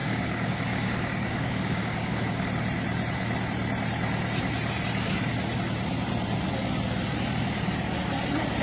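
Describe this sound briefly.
Diesel engine of a Terex TLB 740S backhoe loader running steadily, a constant low drone.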